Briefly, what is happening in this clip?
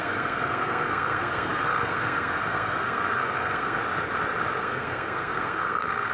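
Mash Cafe Racer 250cc motorcycle engine running steadily while cruising in fifth gear, heard from on board with road and wind noise.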